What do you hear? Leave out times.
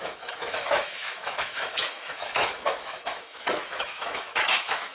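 A Dogue de Bordeaux handling a box of cinnamon rolls with his mouth.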